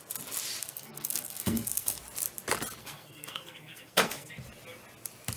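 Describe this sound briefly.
Trading-card pack wrappers being torn open and crinkled.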